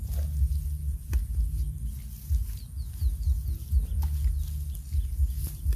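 Low, fluttering rumble of wind buffeting the microphone outdoors, over faint pats and scrapes of hands working wet earth. A short run of quick high chirps from a bird about halfway through.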